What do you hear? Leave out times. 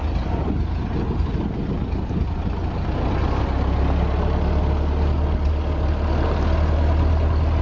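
1930 Ford Model AA truck's four-cylinder flathead engine running steadily as the truck moves slowly under its own power.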